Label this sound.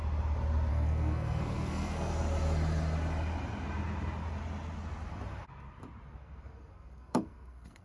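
vehicle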